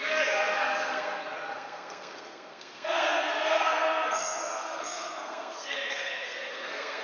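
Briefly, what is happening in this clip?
Players shouting to each other across an echoing sports hall, with several sharp thuds of a futsal ball being kicked and striking the wooden court floor.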